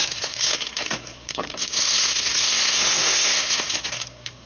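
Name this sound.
plastic wrapping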